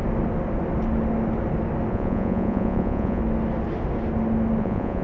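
Steady machinery drone with a constant low hum inside a road tunnel under construction.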